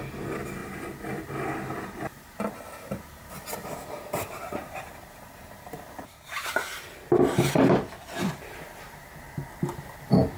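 A thin wooden panel scraping and rubbing as it is handled and fitted into a wooden frame on a workbench. Then comes a run of knocks, loudest in a cluster about seven and a half seconds in, as the panel is pressed down and concrete paving blocks are set down on top of it.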